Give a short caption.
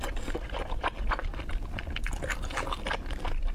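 Close-miked mouth sounds of crunching and chewing pickled bamboo shoots bitten from their plastic packets, with many short crisp crunches.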